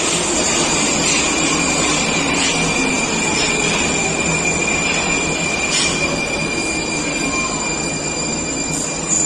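Prague metro 81-71M train running alongside the platform in an underground station, with a steady high-pitched wheel squeal over the rolling noise and a few sharp clicks.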